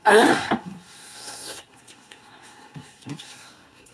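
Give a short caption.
Close-up eating sounds of two people eating rice and chicken curry by hand: wet chewing, lip smacks and many small clicks.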